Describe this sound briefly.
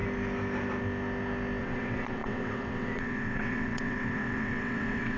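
Steady electrical hum made of several constant tones over a faint hiss.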